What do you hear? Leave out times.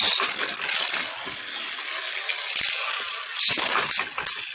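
Beyblade launchers ratcheting as two spinning tops are launched into a plastic stadium.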